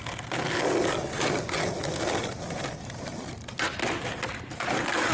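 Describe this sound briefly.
Skateboard put down on street asphalt and ridden, its wheels rolling steadily over the rough surface.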